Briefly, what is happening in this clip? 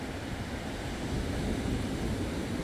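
Ocean surf: small waves breaking and washing up the sand at the water's edge in a steady wash of noise, with wind on the microphone adding a low rumble.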